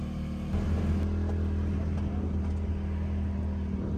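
Side-by-side UTV engine running as it drives, a steady low drone that picks up louder under throttle less than a second in and then holds.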